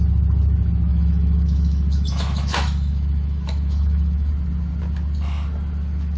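Steady low hum that eases off slightly, with a few light knocks and a sharp click about two and a half seconds in.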